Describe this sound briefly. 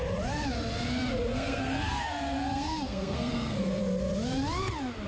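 Small multirotor drone's electric motors and propellers whining as it flies.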